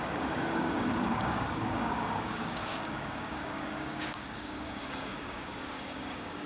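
A steady mechanical hum with a faint steady tone, swelling louder about a second in, and one sharp click about four seconds in.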